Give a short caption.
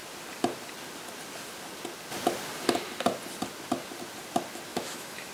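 Fingernails picking at and peeling a paper price sticker soaked with degreaser off a laminate tabletop.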